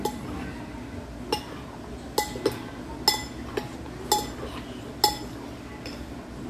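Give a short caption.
Eating utensils clinking against a bowl.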